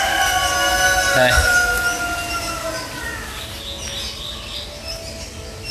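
A bird calling in the background: one long call that falls slightly in pitch and fades out about two and a half seconds in.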